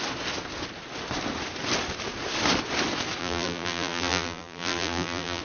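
Strong, gusty wind catching a camping tarp and tent, the fabric flapping and snapping irregularly while the wind rushes past.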